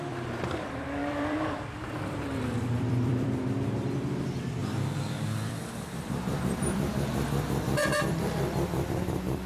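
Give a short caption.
Muscle car engines revving as cars pull away.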